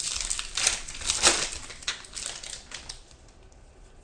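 Foil trading-card pack wrapper crinkling and tearing in the hands for about three seconds, then dying down.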